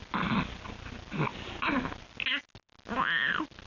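A three-month-old baby laughing and cooing in short bursts, then one louder squeal that rises and falls in pitch about three seconds in.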